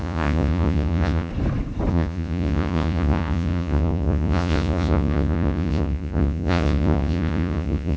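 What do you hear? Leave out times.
Heavy wind rush on an action camera's microphone as a mountain bike rides fast down a dirt trail, with frequent sharp clicks and knocks from the bike rattling over the ground.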